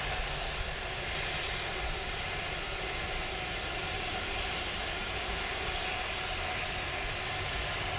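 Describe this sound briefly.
Airbus A330-300 airliner's Rolls-Royce Trent 700 jet engines running at low taxi power as it rolls past, a steady whine over a rumble.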